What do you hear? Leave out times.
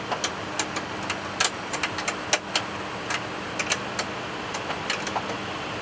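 Steady flight-deck noise of a McDonnell Douglas MD-11 taxiing after landing: a hiss with a faint low hum.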